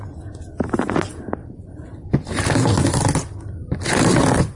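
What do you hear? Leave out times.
Plastic courier packaging rustling and tearing in several short bursts as it is cut with scissors and pulled open.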